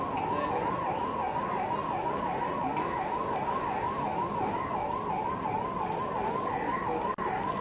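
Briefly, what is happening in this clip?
An emergency-vehicle siren in a fast yelp.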